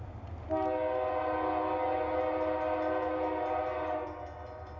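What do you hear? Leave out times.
Diesel freight locomotive approaching, its engine rumble growing steadily louder.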